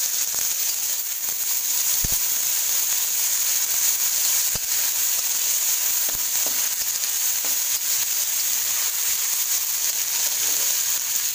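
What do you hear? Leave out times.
Sliced onions sizzling steadily in hot oil in a wide metal kadai, in the early stage of frying. A few faint clicks of a spatula come through as they are stirred.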